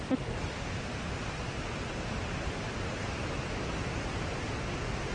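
Steady rushing of a churning river and nearby waterfall, an even, unbroken wash of water noise.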